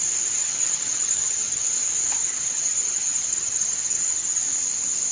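Steady high-pitched insect chorus of crickets, droning without pause.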